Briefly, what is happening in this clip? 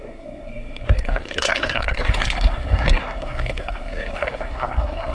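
Swimming-pool water heard through an underwater action camera: a steady hum with a few sharp knocks early on.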